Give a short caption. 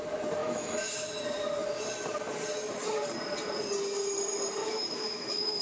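Berner Oberland Bahn metre-gauge electric multiple units running past on a tight curve, their wheels squealing in several high tones that come and go and shift in pitch over the rumble of the running gear.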